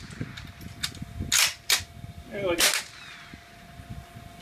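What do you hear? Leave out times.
Gunshots on a shooting range.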